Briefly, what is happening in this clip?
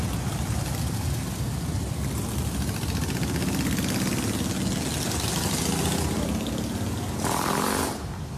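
Large touring motorcycles and trikes rumbling past one after another in a slow procession.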